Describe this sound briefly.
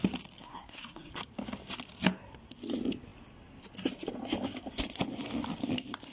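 A cardboard shipping box being torn open by hand: packing tape and cardboard ripping and crinkling in irregular bursts.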